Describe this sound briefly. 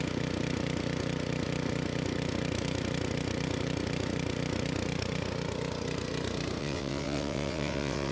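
Small engine running steadily, lubricated with EP80W gear oil instead of engine oil.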